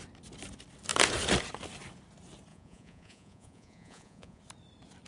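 Brown paper padded mailer rustling and crinkling as the album is pulled out of it, loudest in a burst about a second in, then dying away. A few faint, short high chirps, like a bird's, near the end.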